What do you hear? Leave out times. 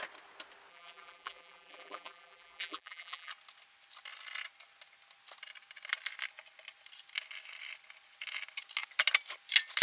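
Irregular clicks, scrapes and light metallic clinks of hands taking apart a Luxman 5C50 preamplifier's steel chassis: the rubber feet and the perforated metal bottom cover are being removed.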